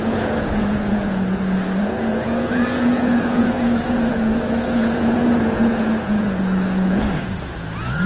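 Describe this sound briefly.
Jet ski engine running at steady high speed while towing a banana boat, over the rush of wake and spray.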